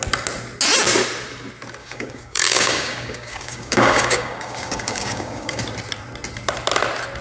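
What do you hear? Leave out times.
Plastic zip tie being pulled tight through its ratchet around a fuel line, in a few short rasping zips, with light clicks from handling the part.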